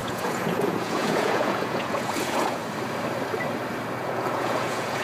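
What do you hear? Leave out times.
Small waves breaking and washing up a sandy beach, the surf hiss swelling and fading as each wave comes in, several times.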